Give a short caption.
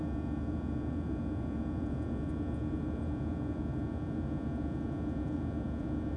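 Cabin noise of a Boeing 737-800 in its climb, heard from a window seat beside the wing: the CFM56-7B turbofan runs steadily, a constant low rumble and hum with several steady high whining tones over it.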